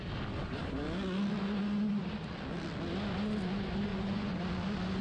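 Motocross dirt bike engines running hard in a race. The main engine note rises and dips several times as the throttle is worked and gears change.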